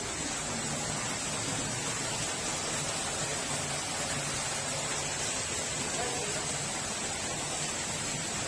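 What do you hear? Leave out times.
Steady rush of a small waterfall pouring into a pool in a narrow rock canyon.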